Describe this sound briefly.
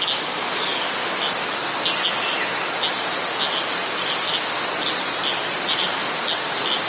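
Insects chorusing in a steady high-pitched drone, joined now and then by short runs of rapid pulsing trills.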